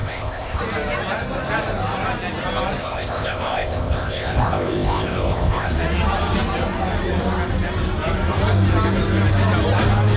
cologne, konrad adenauer ufer, rheintriaden, c/o pop publikum
fachsimpelndes multiplikatorenpublikum bei der eröffnung der c/o pop 2008
soundmap nrw:
social ambiences, topographic field recordings
August 2008